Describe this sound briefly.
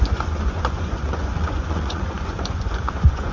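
Scattered raindrops ticking on a car's windows and roof at irregular intervals, over a steady low rumble.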